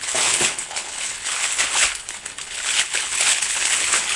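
Plastic drill bags crinkling with irregular crackles as strips of sealed diamond painting drill packets are handled.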